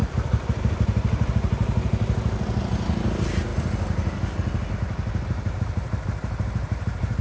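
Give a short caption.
Honda Winner X (DOHC) and Yamaha Exciter 155 VVA (SOHC) single-cylinder motorcycle engines idling steadily together while warming up.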